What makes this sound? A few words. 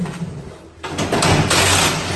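cordless drill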